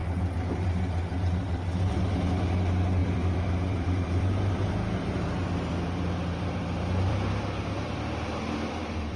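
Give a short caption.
Freshly rebuilt air-cooled VW 1679cc flat-four engine running at a fast idle on its first run after the rebuild.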